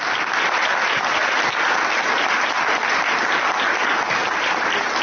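Audience applauding, a dense, steady clapping from a full house.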